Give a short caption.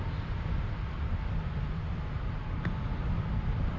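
Rushing air of a paraglider in flight buffeting the camera's microphone: a continuous low wind rumble that swells and eases.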